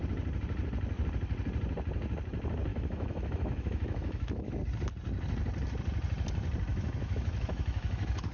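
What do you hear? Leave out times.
Steady low rumble of a car, heard from inside it.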